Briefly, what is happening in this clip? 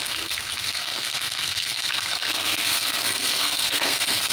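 Pieces of ghati kochu (taro corm) sizzling steadily as they fry in mustard oil in a non-stick wok.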